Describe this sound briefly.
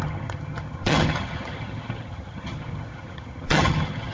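Daytime fireworks going off.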